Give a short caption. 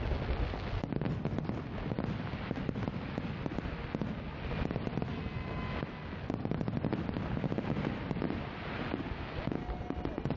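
Aerial firework shells bursting in a dense, nearly continuous barrage: many sharp bangs and crackles in quick succession, overlapping one another.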